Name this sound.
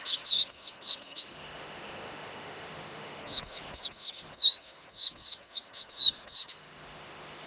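white-eye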